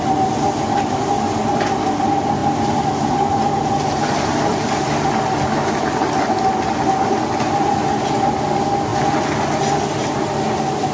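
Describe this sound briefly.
Hot saffron water poured into a large pan of oil-sautéed rice, steaming and sizzling as it hits. A steady hum runs underneath.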